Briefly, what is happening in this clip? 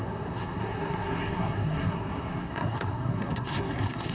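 Steady low hum inside a car's cabin.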